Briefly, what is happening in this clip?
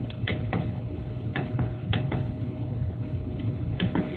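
Walthers Cornerstone HO-scale turntable's drive mechanism clicking as its bridge rotates: about fifteen sharp, irregular clicks, often two in quick succession, over a faint steady hum.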